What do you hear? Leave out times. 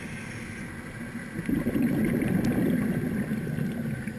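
Scuba diver breathing through a regulator underwater.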